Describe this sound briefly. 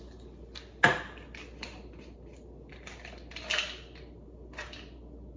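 Small plastic bottles and their caps being handled and opened: irregular sharp clicks and knocks with a few short rustles.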